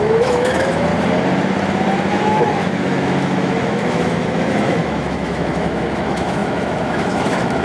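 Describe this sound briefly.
Inside the cabin of a Volvo B10M single-deck bus as it pulls away and accelerates. Its mid-mounted six-cylinder diesel and driveline get louder.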